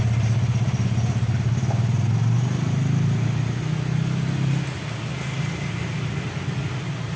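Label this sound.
motorcycle engine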